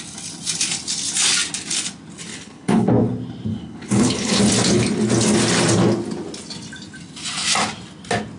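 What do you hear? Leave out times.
An onion being peeled over a kitchen sink: its dry papery skin crackles and tears in irregular rustling bursts.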